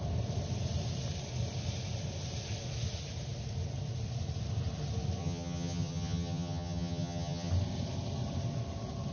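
Steady hiss of a pump spray bottle misting the meat on the pellet smoker's grates, over a low steady rumble.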